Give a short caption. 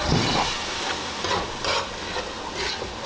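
A spoon scraping and knocking against a large metal pan as a curry is stirred, each knock leaving a short ring from the pan, over the sizzle of the curry cooking.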